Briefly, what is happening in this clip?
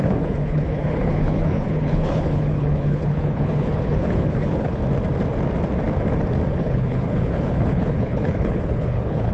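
Motor vehicle traffic running steadily: a low engine hum that drifts slowly in pitch over a constant road rumble.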